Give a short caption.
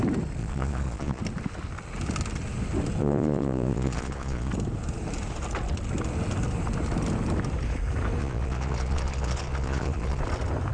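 Mountain bike descending a dirt and gravel trail at speed: wind buffeting the camera microphone, with tyre noise and frequent knocks and rattles from the bike over bumps.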